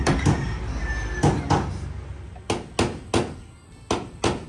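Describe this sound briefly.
Hammer driving nails into wooden framing and wall boards.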